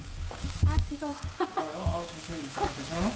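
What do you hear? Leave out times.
Garlic, ginger and broccoli stir-frying in a hot pan: a steady sizzle with a spatula stirring, scraping and knocking against the pan.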